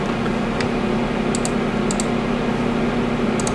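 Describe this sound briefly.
A few faint, scattered clicks of a computer keyboard and mouse, over a low steady hum.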